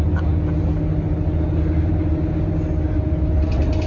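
Steady low engine and road rumble of a moving bus, heard inside its passenger cabin, with a constant engine hum running under it.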